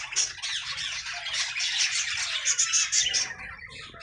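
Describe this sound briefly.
A flock of budgerigars chattering and squawking continuously, many birds warbling and chirping over one another.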